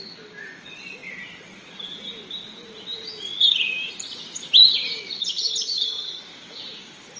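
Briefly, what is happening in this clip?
Songbirds singing outdoors.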